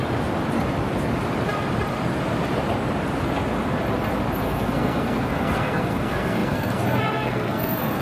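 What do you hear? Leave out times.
City street traffic: a steady rumble and hiss of vehicles going by.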